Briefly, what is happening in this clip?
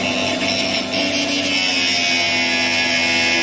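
Electric end mill sharpener's motor running with a steady hum.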